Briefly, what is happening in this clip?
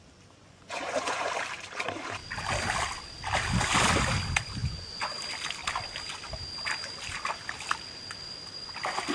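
Shallow muddy pond water splashing and trickling, in short separate splashes, as a person wades and sweeps their hands through it to catch fish by hand.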